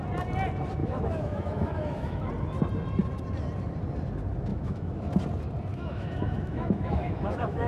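Boxing arena crowd noise with shouting voices, with a few short sharp thuds spread through the middle as the boxers exchange.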